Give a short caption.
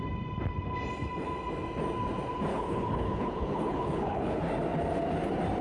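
R142A subway train pulling out past the platform.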